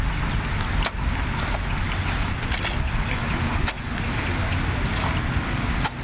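A hoe chopping into wet mud, building up a field bund, with a few sharp strokes, over a steady low rumble of wind on the microphone.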